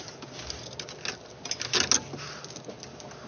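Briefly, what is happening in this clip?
Small metal and plastic parts clinking, clicking and rattling in the hands during hand assembly of a 3D printer's extruder carriage, in irregular runs of sharp clicks.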